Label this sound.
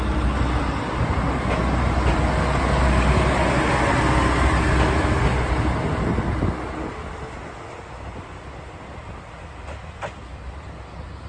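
train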